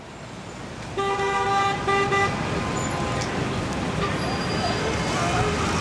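Busy city street traffic noise, with a car horn honking about a second in: one longer blast, then a short one.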